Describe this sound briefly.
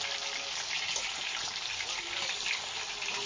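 Rice cooking in tomato broth in an open pot, bubbling at a boil with a steady crackling hiss. A fork stirs through it, with a few small clinks.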